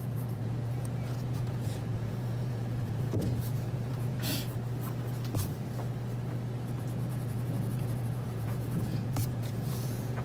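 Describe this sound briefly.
Graphite pencil scratching and shading on drawing paper, faint, over a steady low hum.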